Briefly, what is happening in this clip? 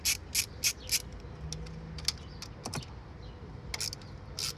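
Hand ratchet clicking in quick runs, with short pauses between strokes, as it loosens the bolts that hold the fuel rail to the injectors.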